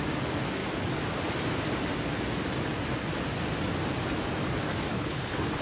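Turbulent water rushing steadily out of a dam's sluice gates into white-water rapids: a constant, even rushing noise, heaviest in the low range.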